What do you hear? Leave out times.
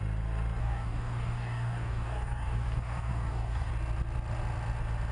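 The air-cooled flat-twin boxer engine of a 1984 BMW R100RS motorcycle running under way.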